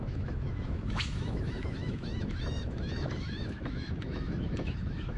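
A flock of birds calling over and over, many short arched honking calls overlapping one another, over a steady low rumble of wind on the microphone.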